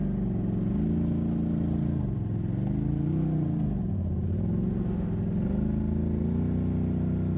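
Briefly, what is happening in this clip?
Side-by-side UTV engine, heard from inside the cab. It runs at a steady low idle.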